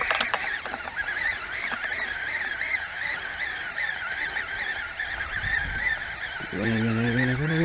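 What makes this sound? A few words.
goose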